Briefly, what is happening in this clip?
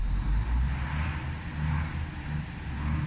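International 1255 tractor's diesel engine running through a straight-pipe exhaust as the tractor pulls out. It gets louder as it goes.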